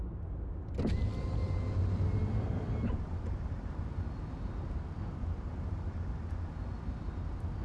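Low steady rumble inside a moving car's cabin. About half a second in, a power window motor starts with a click and runs with a steady whine for about two seconds, then stops with another click. This is a window being opened after a smell in the car.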